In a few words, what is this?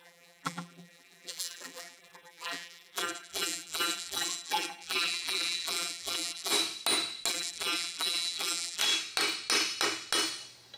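hammer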